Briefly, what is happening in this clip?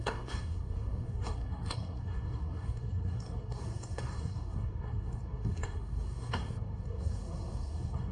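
Metal tools clinking and tapping on a chainsaw's bare metal crankcase.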